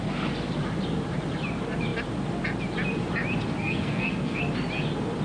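A bird chirping: a run of about nine short, high, upward-hooked notes, roughly three a second, starting about one and a half seconds in and stopping near the end, over a steady low background hum and hiss.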